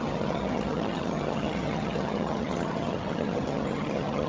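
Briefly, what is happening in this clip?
Aquarium air pump humming steadily, with the bubbling of an air-driven sponge filter in the tank.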